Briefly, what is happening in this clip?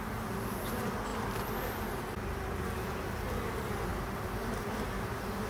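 Honeybees buzzing steadily around the entrance of a wooden beehive, a continuous even drone of many bees.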